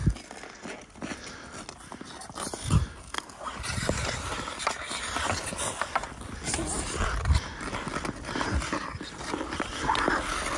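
Ice skate blades scraping and gliding on wild lake ice, with hockey sticks clacking against a puck, the loudest sharp hit about four and a half seconds in, and a few dull low thumps.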